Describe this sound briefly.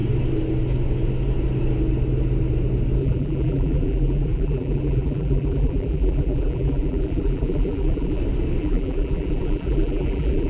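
Alstom Coradia Lint 41 diesel railcar running at a steady speed, heard from the driver's cab: a steady low engine drone with the rumble of the train on the track.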